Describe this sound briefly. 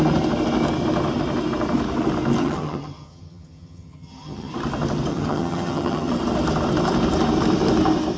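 Remote-control tracked chassis driving on its brushless DC gear motors under cruise control: a steady mechanical whir with the rubber tracks rattling.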